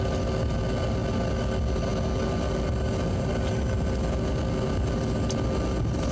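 Bombardier CRJ-200's rear-mounted turbofan engines running at ground idle, heard inside the cabin as a steady deep rumble with a few steady whining tones over it.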